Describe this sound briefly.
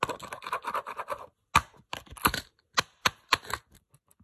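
Tiny sneakers worn on fingers tapping on a hard tabletop and crunching small candies and objects underfoot.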